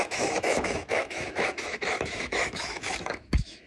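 Scissors cutting a sheet of paper into strips: a quick run of crisp snipping strokes, about four to five a second. A single sharp knock comes near the end.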